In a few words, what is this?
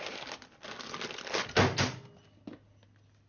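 plastic bag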